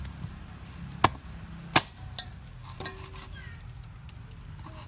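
A knife knocking sharply on a wooden chopping board, twice loudly about a second in and a little under a second apart, with a few fainter taps around them.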